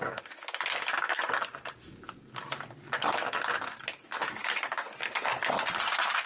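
Flexible plastic gear oil pouch crinkling and crackling as it is squeezed by hand, pressing the last of the oil through its spout into the rear differential fill hole. Two spells of squeezing with a short lull between.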